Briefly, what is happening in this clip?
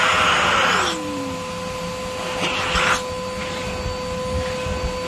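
Vacuum cleaner with an upholstery nozzle running steadily, with a constant whine over the rush of air.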